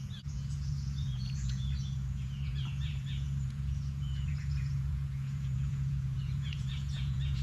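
Birds chirping in short, scattered calls over a steady low rumble.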